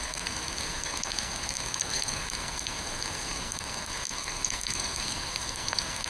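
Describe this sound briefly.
Choppy sea water at the surface, a sharp click as the camera goes under.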